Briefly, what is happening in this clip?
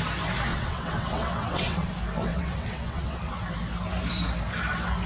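Steady chorus of insects, a continuous high-pitched buzz, over a faint low rumble, with a few faint clicks.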